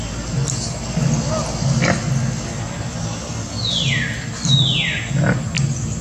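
Animal calls: two quick falling squeals about three and a half and four and a half seconds in, with shorter upward-sliding calls before them, over a low pulsing sound that repeats roughly every two-thirds of a second.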